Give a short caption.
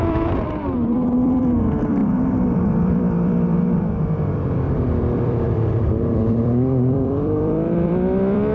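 Triumph Daytona 675's three-cylinder engine at racing speed, heard on board. Its revs climb and fall away again several times as the bike accelerates out of corners and slows for the next, with a short drop in pitch at each gear change.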